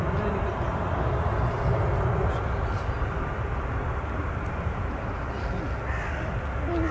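Crows cawing a few times in the second half over a steady low rumble.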